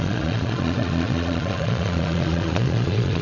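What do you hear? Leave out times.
Turbocharged car engine idling steadily, heard close up, after a loud bang on the road that the owner suspects was a boost leak.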